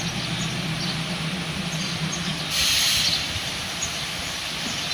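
Distant diesel locomotive running with a low steady hum that fades away after a short burst of air hiss about two and a half seconds in. Faint bird chirps over it.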